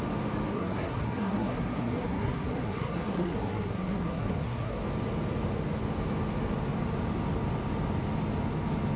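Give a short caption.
Steady cabin noise inside an Airbus A350-900 airliner descending on approach: an even rush of airflow and engine noise with a steady low drone and a fainter higher tone.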